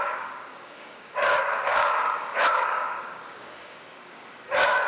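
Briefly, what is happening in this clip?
Two small dogs play-fighting, barking and yipping at each other in three loud bouts.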